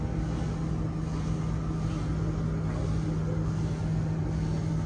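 A steady low mechanical hum over an even background hiss, unchanging throughout.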